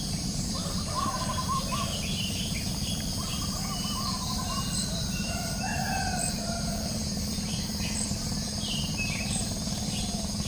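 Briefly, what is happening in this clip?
Outdoor nature ambience: a steady high insect drone.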